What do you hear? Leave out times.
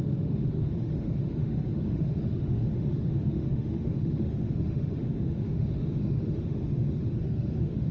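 Cabin noise of a Boeing 777-300ER at takeoff thrust, heard over the wing as it lifts off and climbs. Its GE90-115B turbofans give a steady, loud, low rumble.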